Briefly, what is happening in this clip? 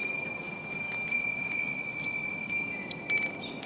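Hummingbird bell wind chime with three small bells, struck repeatedly as it sways.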